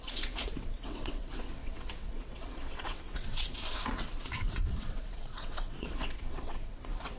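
A person biting into and chewing a dry piece of chicken, a run of clicks and crunches, with the loudest bites about four and five seconds in.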